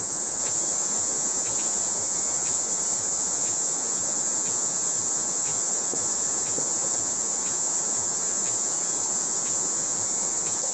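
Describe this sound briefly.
Steady rush of a fast mountain stream, with a few sharp metal clinks and knocks of a steel pry bar against rock as a crevice is worked for gold.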